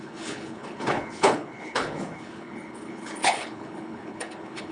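A few separate clicks and knocks from the car, about a second apart, with a faint steady high beep for a couple of seconds in the middle.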